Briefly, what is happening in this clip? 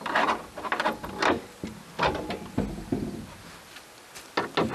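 Padlock and metal hasp on a wooden plank door being unlocked and worked.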